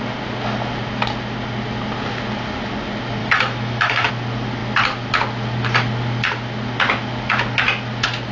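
Typing on an Amiga 600's keyboard: a run of about fourteen key clacks over some five seconds, starting about three seconds in, as a web address is entered.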